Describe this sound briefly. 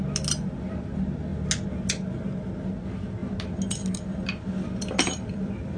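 Scattered metal clinks and light knocks as a hot steel bar is wrapped around a punch in a bench vise and the coiled piece is handled with tongs on steel, over a steady low hum.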